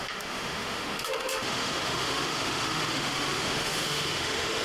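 Street traffic noise with a few sharp clicks, then from about a second and a half in a steady sizzle of potato tikkis frying in a pool of oil on a large flat griddle (tawa).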